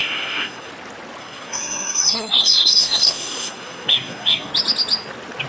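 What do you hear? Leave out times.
Chestnut-capped blackbirds singing.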